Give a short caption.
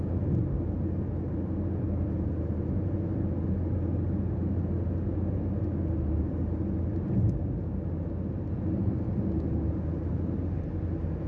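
Steady low rumble of a car driving at highway speed, engine and tyre noise heard from inside the cabin, with two brief bumps along the way.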